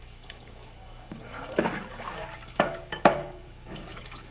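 Dishes and cutlery clinking: a few sharp knocks with short ringing, the loudest about three seconds in.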